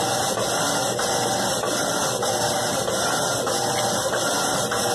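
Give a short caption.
Electrolux LTC10 top-loading washing machine in its wash cycle, the agitator churning a load of bed sheets at the high water level: a steady run of motor and sloshing water.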